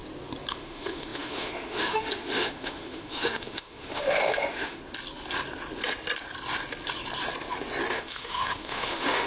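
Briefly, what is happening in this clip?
Spoon scraping thick, soft freezer frost off the freezer wall and scooping it up: a continuous crunchy rasping, dense with small crackles, close to the microphone.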